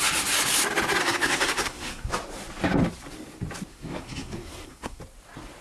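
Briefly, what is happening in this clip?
Rubbing and scraping on a chipboard shelf panel in two stretches of quick strokes, with a few sharp knocks in between.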